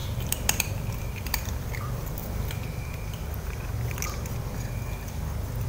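A cat chewing dry kibble taken from a hand, with faint crunching, and a few sharp clicks in the first second or so.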